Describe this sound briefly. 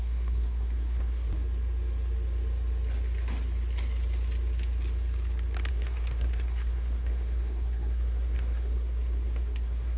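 Noodle soup cooking in a pan on a stove, with faint sizzling and bubbling and a few light clicks over a steady low rumble.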